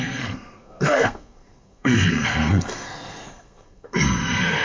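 A person's voice making wordless throat clearing and cough-like sounds in four short bursts, the one about a second in the loudest.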